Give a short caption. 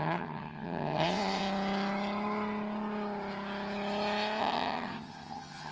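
Drift cars sliding through a coned course: engines held at high revs.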